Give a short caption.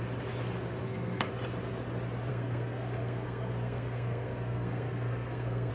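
Refrigeration unit of a rolled-ice-cream cold plate humming steadily.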